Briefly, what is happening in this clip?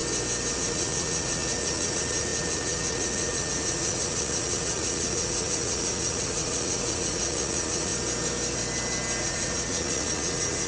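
Electric portable band sawmill (Timber Harvester) running, its band blade sawing steadily through a log.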